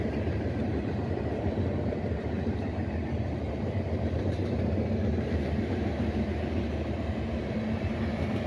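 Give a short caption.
Covered hopper cars of a Union Pacific freight train rolling past close by: a steady, loud noise of steel wheels running on the rails.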